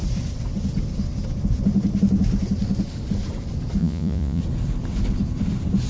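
Mercedes-Benz GLA 220d's four-cylinder diesel and its tyres on a rough dirt track, heard as a steady low rumble inside the cabin, with a brief hiss near the end.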